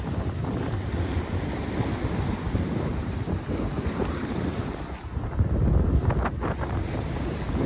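Wind buffeting the microphone over the rush of churning whitewater in a sportfishing boat's propwash, with the boat's engines rumbling underneath.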